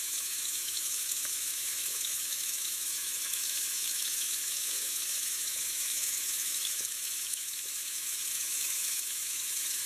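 Floured beef stew cubes sizzling as they sear in hot olive oil in a pot, a steady frying hiss.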